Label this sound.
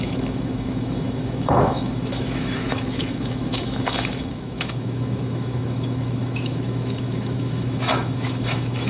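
mixing bowl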